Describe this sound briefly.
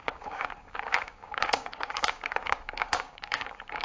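A glass of chocolate-milk bubble tea being stirred: rapid clinking against the glass over a steady swish of liquid.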